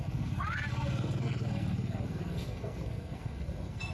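Busy street noise: a steady low rumble of passing motorcycle engines, with people's voices calling out over it, one rising shout just under a second in.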